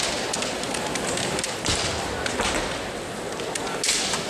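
Scattered sharp clacks and knocks of bamboo shinai and feet on a wooden gym floor during a kendo bout, about nine at irregular intervals, over the steady din of a busy hall.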